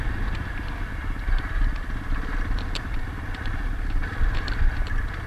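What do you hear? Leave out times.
Motorcycle engine running steadily while riding a bumpy dirt trail.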